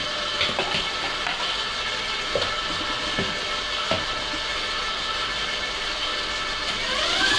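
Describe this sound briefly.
Stand mixer motor running steadily with its beater creaming butter and caster sugar in a steel bowl.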